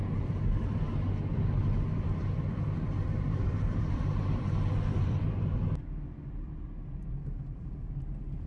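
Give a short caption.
Steady road and engine noise of a moving car, heard from inside the car, a low drone.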